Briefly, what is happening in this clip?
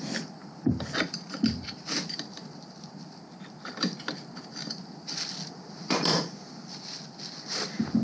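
Metal clutch plates and friction discs of a Sachs moped engine being handled, lifted out and set down on a steel workbench: scattered clinks and knocks, a few of them sharp, with stretches of rustling from a paper shop towel.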